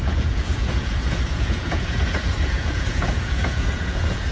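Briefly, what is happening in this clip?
Train cars rolling along the track: a steady rumble with wheel clatter on the rails.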